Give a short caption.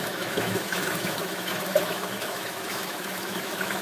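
Tap water running steadily in a thin stream and splashing into a plastic colander in a sink, with occasional short knocks and scrapes of a knife on a wooden cutting board as fish is filleted.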